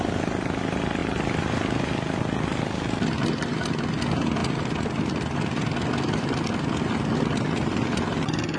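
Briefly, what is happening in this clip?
Longtail boat engine running at a steady drone with an even pitch.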